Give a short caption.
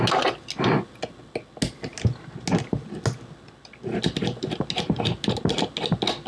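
Metal parts of a Seagate ST410800N full-height hard drive being handled during a teardown: scattered clicks, knocks and clinks as the drive body and platter stack are turned over and set down.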